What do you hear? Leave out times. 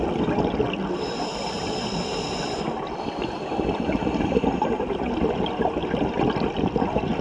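Scuba diver breathing through a regulator underwater.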